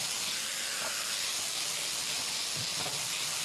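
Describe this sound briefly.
Thickness planer running with a loud, steady hiss as a wooden board feeds through its cutter head.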